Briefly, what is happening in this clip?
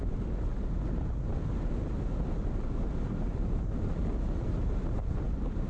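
Steady wind rumble on the microphone of a camera in a moving car, heaviest in the low end, with road noise beneath it.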